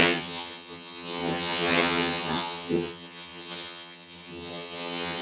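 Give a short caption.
Dried seeds sliding and pouring off a cloth sheet into a woven sack, with the cloth and sack rustling as they are gathered and shaken.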